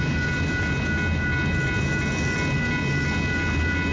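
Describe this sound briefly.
Freight train rolling through a grade crossing, its cars giving a steady rumble and clatter on the rails. Over it the crossing signal's bell rings, an even, pulsing high tone.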